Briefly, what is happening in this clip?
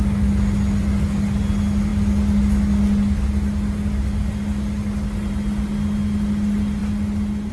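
Cabin noise of a Boeing 777-300ER airliner landing.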